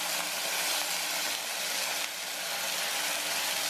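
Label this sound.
cooking pan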